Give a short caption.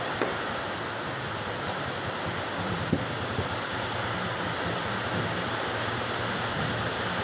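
Steady hiss of workshop background noise, like a fan running.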